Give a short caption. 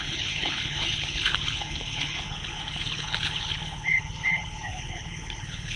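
Open-air outdoor ambience.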